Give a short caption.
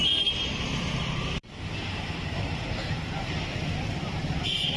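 Busy street traffic: motor vehicles running with a general din of people's voices.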